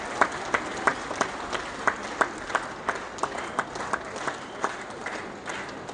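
Theatre audience applauding a dance performance, with loud, regular claps about three a second standing out over the general applause, which thins near the end.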